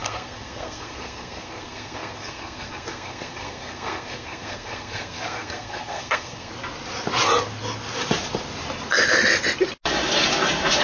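A Great Dane panting steadily, with a few louder sudden knocks or scuffs in the last few seconds. The sound then breaks off abruptly and a louder steady noise follows.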